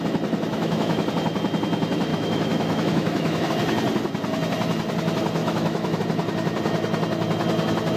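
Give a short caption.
Bell UH-1D Huey helicopter in flight, heard from inside the cockpit: loud, steady rotor and Lycoming T53 turboshaft engine noise, with thin high whines above it.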